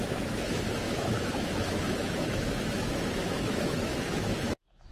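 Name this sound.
stream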